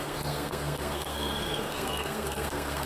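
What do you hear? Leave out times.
A flying insect buzzing, a steady low hum that swells and fades, with a few light clicks and some short high chirps.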